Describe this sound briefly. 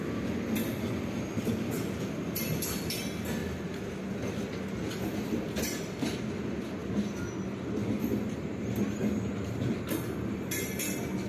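LHB passenger coaches of an express train rolling past as it pulls out of the station: a loud, steady rumble of steel wheels on rail.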